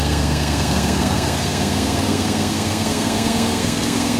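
Yamaha Ténéré 700's parallel-twin engine running while riding, a steady low drone under a rush of wind and road noise.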